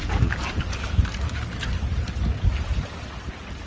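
Wind rumbling unevenly on the microphone, over small lake waves lapping on a pebble shore.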